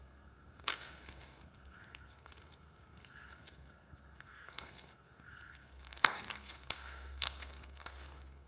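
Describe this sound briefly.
Hands squeezing and folding a glossy clear red slime, giving sharp pops and clicks as trapped air bursts.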